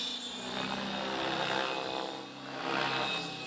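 Align T-Rex 600E Pro electric RC helicopter in flight: a steady rotor whir with a high electric-motor whine. It swells louder about one and a half seconds in and again near three seconds as the helicopter manoeuvres.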